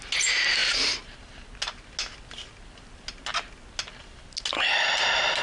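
Thin clay blade chopping polymer clay into small chips: light irregular clicks as the blade strikes the work surface. A short breathy noise comes about half a second in, and another near the end.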